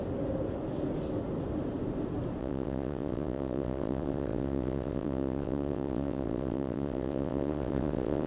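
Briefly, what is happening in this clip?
Inside an R142A subway car on the move: a loud, steady rumble of wheels on rails and car noise.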